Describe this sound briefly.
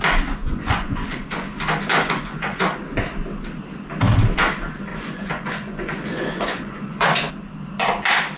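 Scattered clicks, clinks and knocks of tools and bike components being handled during the strip-down of a carbon triathlon bike.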